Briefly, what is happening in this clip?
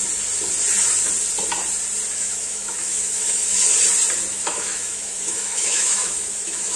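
Chicken pieces sizzling in oil in an aluminium stockpot while a wooden spoon stirs them, scraping and knocking against the pot. The chicken is being sautéed with its spices.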